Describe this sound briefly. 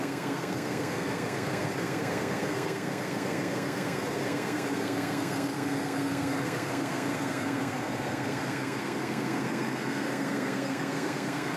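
GE U23B diesel-electric locomotive's 12-cylinder GE FDL engine running steadily at throttle notch 6 under self load, heard inside the cab, with a steady hum under the loud mechanical noise.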